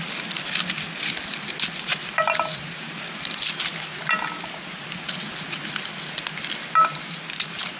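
Garlic cloves being broken apart and peeled by hand over a stainless steel pan: the papery skins crackle and rustle in many small clicks. Four times a clove drops into the pan with a short metallic clink that rings briefly.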